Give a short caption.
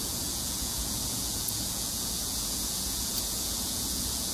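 Steady outdoor background hiss with no clear single source.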